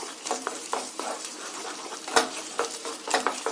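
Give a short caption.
Egg, onion and spices frying and sizzling in a nonstick frying pan while a wooden spatula stirs and scrapes them into scrambled egg, in short, irregular strokes.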